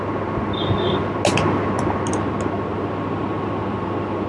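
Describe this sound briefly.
Computer keyboard keystrokes, typing slowly and unevenly: about ten separate clicks.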